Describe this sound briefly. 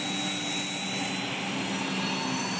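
Turboshaft engines of several UH-60 Black Hawk helicopters running on the ground: a steady high turbine whine over a low hum.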